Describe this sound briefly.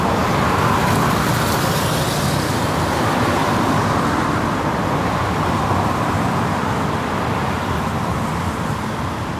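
Road traffic noise at a busy city junction.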